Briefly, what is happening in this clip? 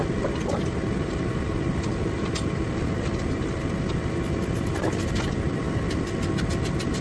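A steady mechanical hum and rumble throughout, with a few short sharp clicks of hand tools and bolts being worked.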